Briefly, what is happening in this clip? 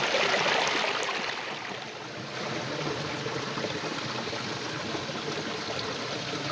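Creek water splashing and trickling over rocks and down a small mossy cascade.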